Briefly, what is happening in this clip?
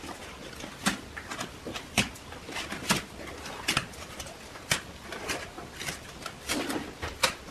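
Cardboard egg trays being handled and pressed into place inside a thin sheet-metal ring mould.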